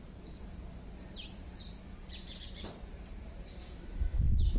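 Small birds chirping: short, high chirps that fall in pitch, repeated irregularly throughout. A low dull thump about four seconds in is the loudest sound.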